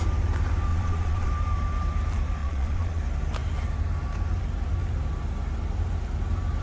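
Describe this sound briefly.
Car engine idling steadily: a low rumble with a thin, steady whine above it and a couple of light clicks.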